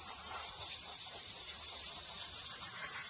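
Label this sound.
hose spray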